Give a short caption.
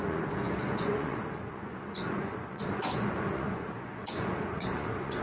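Computer keyboard keystrokes: a password being typed in short, irregular runs of clicks.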